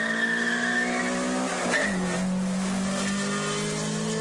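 Cars accelerating hard past at full throttle. The engine note drops with a gear change about two seconds in, then climbs steadily again as they pull away.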